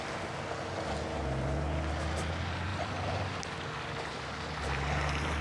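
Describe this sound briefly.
Honey bee swarm buzzing: a steady drone of many bees, its pitch wavering slightly.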